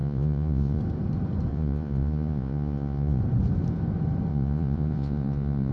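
Steady road noise inside a car moving at highway speed: a low rumble of tyres and engine that holds even throughout.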